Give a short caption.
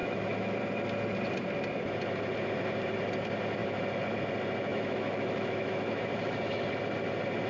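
Diesel engine of a military truck running steadily while driving, heard from inside the cab.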